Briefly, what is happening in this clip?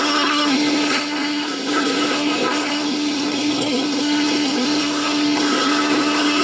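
A General wood lathe running with a steady motor hum while a turning gouge cuts into a spinning mahogany blank, a rough scraping hiss of shavings over the hum.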